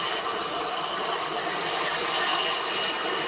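Handheld hair dryer blowing steadily while drying hair, with a brief drop in its sound just after the start.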